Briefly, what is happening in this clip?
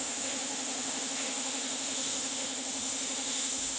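CO2 laser cutter at work on plywood: a steady hiss of compressed air blowing from the air-assist compressor.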